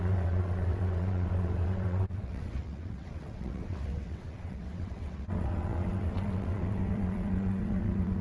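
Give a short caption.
Yamaha 140 hp outboard motor running steadily with the boat under way, a constant hum over a low rumble.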